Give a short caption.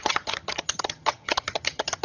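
A small group of people clapping their hands, a quick, uneven run of sharp claps.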